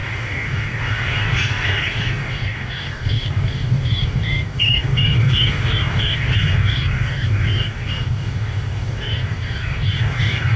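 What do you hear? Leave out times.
Wind rushing over the camera microphone in flight, with a paragliding variometer beeping on top.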